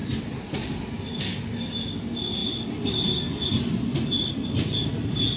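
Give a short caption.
Coaches of the Chennai Egmore–Guruvayur Express rolling past close by: a steady low rumble with the wheels knocking irregularly over rail joints and a high wheel squeal that comes and goes.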